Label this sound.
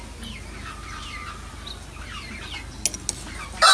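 rooster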